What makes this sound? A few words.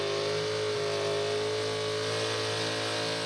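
truck engine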